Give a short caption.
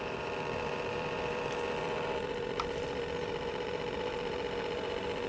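Steady electric whine and hum of a radio-controlled model tug boat's drive motor as it cruises, with a couple of faint clicks.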